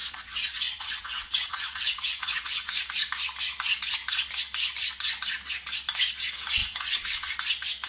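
A metal spoon stirring quickly through a thick tomato-paste and olive-oil pizza sauce in a small bowl, scraping and clicking against the bowl at about five strokes a second.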